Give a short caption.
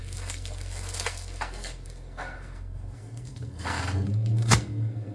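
Plastic card sleeves and cardboard boxes being rummaged through and handled: rustling and crinkling with several sharp clicks.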